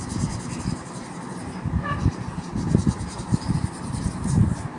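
Coloured pencil scratching back and forth on paper in short, irregular strokes as a small area is shaded in.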